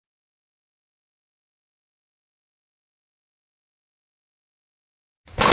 Distinct sounds of opening a paper envelope, pulling out a letter and moving the paper around in different ways. This was originally recorded for a theatre play with a pantomime sequence of handling a letter. Recorded with a matched pait of Rode NT 5 Microphones.
crumple, letter, paper, rustling, tear